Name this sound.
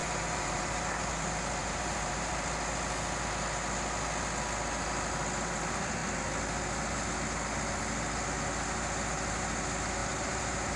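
telehandler engine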